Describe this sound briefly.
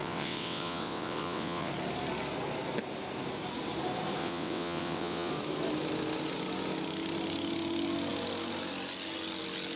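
Go-kart engines running as the karts lap the track, their pitch rising and falling with the throttle.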